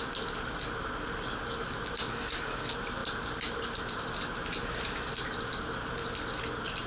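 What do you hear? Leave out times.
Kittens suckling.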